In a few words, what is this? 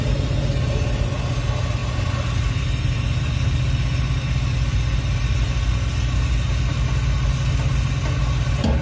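torch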